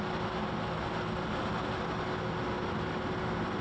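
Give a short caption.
John Deere T660 combine harvester running steadily while harvesting grain, its engine and threshing machinery making a constant drone with a steady hum through it.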